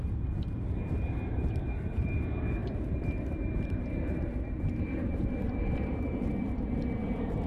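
Airplane flying over: a steady low rumble with a thin high whine, the rumble growing heavier near the end.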